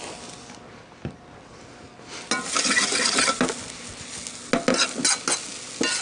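Chopped shallots, garlic and onion frying in hot olive oil in a stainless steel frying pan and being stirred: a sizzle starts about two and a half seconds in, then a utensil clacks against the pan several times.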